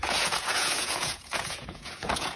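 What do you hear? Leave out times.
Sheets of gel-printed collage paper rustling and crinkling as they are picked up and handled, with scissors snipping through paper, in several busy stretches broken by short pauses.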